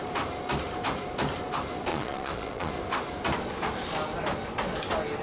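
Running footfalls pounding a treadmill belt, about three a second, over the steady whine of the treadmill's motor.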